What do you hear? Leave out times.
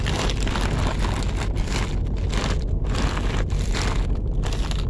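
Plastic courier mailer bag crinkling and rustling faintly in the hands as it is turned over and squeezed, in irregular bursts with short pauses.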